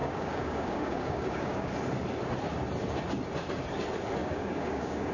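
R68 subway car running at speed, heard from inside the car: a steady rumble of wheels on rail with irregular clickety-clack as the wheels cross rail joints.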